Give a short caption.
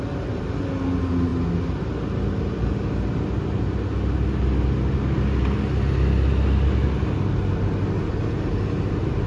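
Diesel engine of a SANY SY240C crawler excavator running steadily while it works its boom and bucket.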